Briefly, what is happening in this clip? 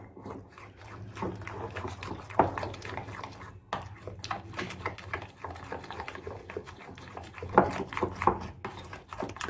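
Steel spoon beating thick gram-flour batter in a glass bowl: rapid clacking and scraping of spoon against bowl.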